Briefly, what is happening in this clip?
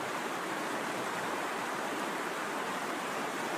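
Mountain river rushing through whitewater rapids: a steady, even rush of fast-flowing water.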